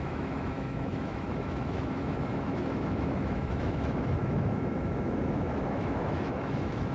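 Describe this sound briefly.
Snowmobile engine running under way at speed, its steady drone mixed with wind rushing over the microphone.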